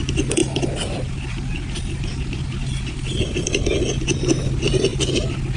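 Pencil scratching on a wooden board in short, irregular strokes as it traces the outline of a metal spatula, with the metal shifting lightly against the wood, over a steady low hum.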